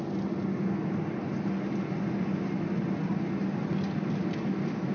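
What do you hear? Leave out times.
Steady drone of a Boeing 747's jet engines heard from inside the passenger cabin while the airliner taxis, with a deep hum underneath.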